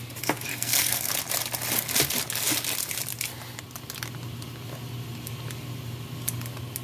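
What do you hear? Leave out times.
Plastic bag crinkling and rustling as gift items are handled in a cardboard box, in three spells, over a steady low hum.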